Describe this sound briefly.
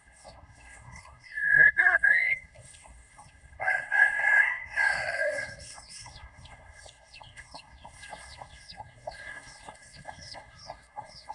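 Female white-rumped shama calling.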